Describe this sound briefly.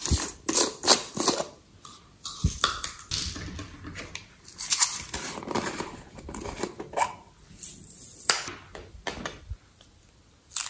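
Hands squeezing and opening small plastic toy containers and pouring glitter and sprinkles onto slime: irregular bursts of crinkly crunching and plastic clicks, with quiet gaps between them.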